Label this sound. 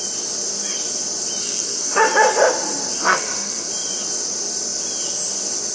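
dog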